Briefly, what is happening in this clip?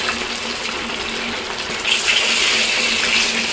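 Batter-coated marinated pork going into a wok of hot oil.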